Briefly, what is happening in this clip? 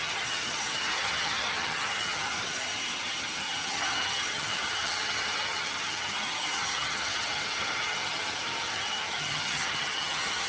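Hot-air blow dryer brush running at a steady level.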